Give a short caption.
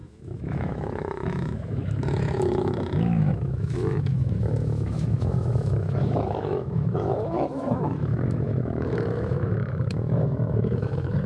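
A pride of lions growling and snarling at a kill as they feed and squabble.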